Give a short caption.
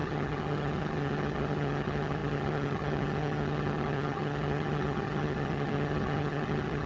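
Steady drone of ship's engine-room machinery heard in the engine control room, with several steady hum tones over an even noise.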